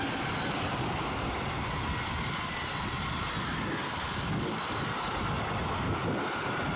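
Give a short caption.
A long freight train of container, tank and covered wagons rolling past close by, wheels clattering on the rails with wavering high-pitched wheel squeal.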